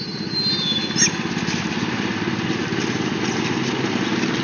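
A motor engine running steadily in the background, a low even drone. A brief high squeak comes about half a second in, and a single click a little after a second.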